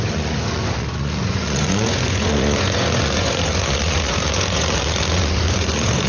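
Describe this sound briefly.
Engines of stock minivans, trucks and SUVs in a demolition derby revving hard over a steady low drone, pitch climbing, holding and dropping several times as the vehicles accelerate.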